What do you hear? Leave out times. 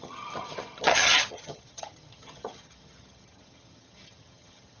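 Sheet of scrapbook paper being handled and torn: light rustling.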